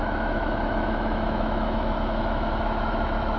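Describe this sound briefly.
2012 Cummins ISX15 inline-six diesel engine idling steadily.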